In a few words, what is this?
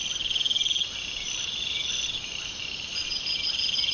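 insects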